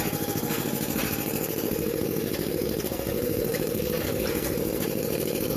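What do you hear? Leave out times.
FS Curtis VA 100 A two-head piston air compressor, driven by a 7.5 hp three-phase motor, running steadily under load as it pumps its tank up toward 8 bar.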